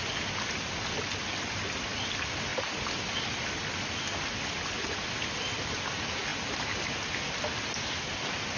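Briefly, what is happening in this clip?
Steady rain falling onto a shallow pool of standing water: a constant even patter, with now and then a single louder drop standing out.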